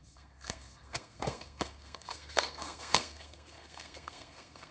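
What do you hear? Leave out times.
Cardboard product box being opened and handled: irregular scraping, rustling and sharp clicks of the card flaps and packing.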